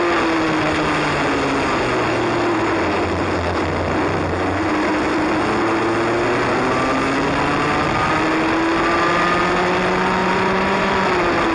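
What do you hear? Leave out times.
Cadet kart engine heard onboard at speed.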